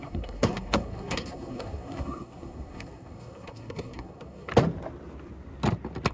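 Scattered clicks and sharp knocks of a plastic bait bucket being handled, lifted out of a pickup truck and carried by its handle. The loudest knock comes about four and a half seconds in.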